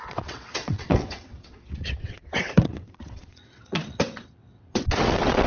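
A run of sharp knocks and thumps, then about five seconds in a sudden loud explosion: a dense blast of noise lasting about a second and a half that cuts off abruptly.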